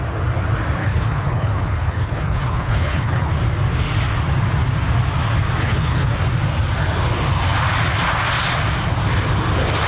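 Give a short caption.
Jet engines of a Ryanair Boeing 737-800 running as the airliner rolls along the runway.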